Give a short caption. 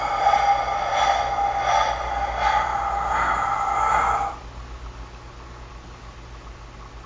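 A man taking slow, deep, audible breaths as a breathing exercise.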